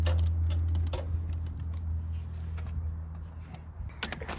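Gloved hands rummaging among the wiring and fuses under the open dash of a Kubota BX23S compact tractor, hunting for a fuse: scattered light clicks and rattles, with a quick run of them near the end. A low steady hum fades away over the first couple of seconds.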